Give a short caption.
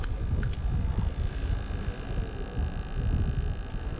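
Wind buffeting the microphone, a loud gusty low rumble, over a steady faint hum, with a few light clicks.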